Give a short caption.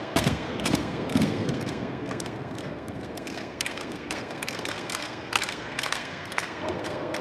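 M1903 Springfield rifles being handled in an exhibition drill.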